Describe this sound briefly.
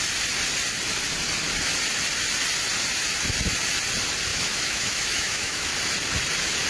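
Torrential typhoon rain pouring down in a loud, steady hiss, with wind gusts giving a few low rumbles.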